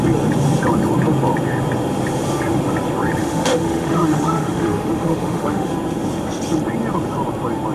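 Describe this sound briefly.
Car radio playing indistinct talk in a moving car's cabin, over a steady rumble of engine and tyres.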